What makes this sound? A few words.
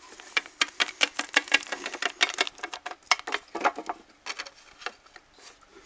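plastic toys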